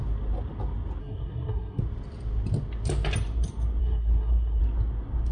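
A series of small sharp clicks and light taps as fingers press down the internal shield and charging-coil cover of an opened smartphone. The loudest cluster comes about two and a half seconds in, over a low steady rumble.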